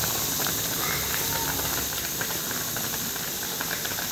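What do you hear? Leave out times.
Pot of mushroom broth at a hard boil.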